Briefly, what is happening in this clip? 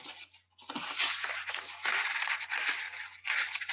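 Paper rustling and crinkling close to the microphone in a few long stretches.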